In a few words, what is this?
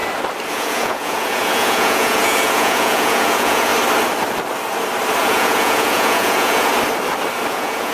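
machinery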